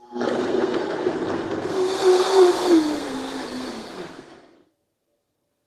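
Countertop blender puréeing diced apple with kombucha. Two short knocks, then the motor runs for about four seconds, growing brighter near the middle, and winds down with a falling pitch as it is switched off.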